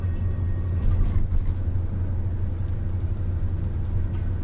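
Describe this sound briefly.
Steady low rumble of a bus cruising at highway speed, engine and road noise heard inside the cabin.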